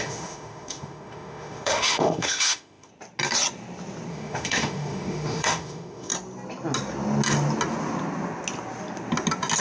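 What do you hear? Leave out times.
Metal cutlery clinking and scraping against plates and bowls during a meal, with irregular sharp clinks spread through.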